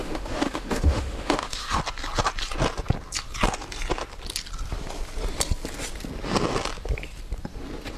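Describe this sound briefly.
Shaved ice being chewed, crisp and dry, in a rapid run of crunches one after another.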